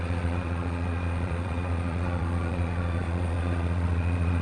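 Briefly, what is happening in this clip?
Heavy earthmoving machinery running: a deep, steady diesel drone with higher steady whines above it, slowly growing louder.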